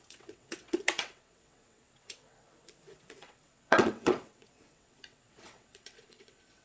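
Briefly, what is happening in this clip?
Hand tools and hands working on the plastic housing of a small electric air blower: a screwdriver turning screws and the casing being handled, giving scattered light clicks, taps and scrapes.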